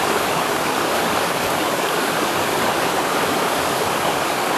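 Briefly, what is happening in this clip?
Running water, a steady even rush that does not change.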